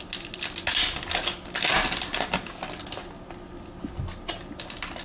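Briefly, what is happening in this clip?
Basketball trading cards being handled and set down on a stack on a table.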